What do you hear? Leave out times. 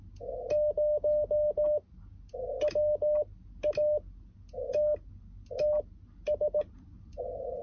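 Morse code (CW) tone of about 600 Hz from an Icom IC-705 transceiver, keyed in dots and dashes grouped into characters with short pauses between them, over a band of receiver hiss. Light clicks from the paddle key go with the keying.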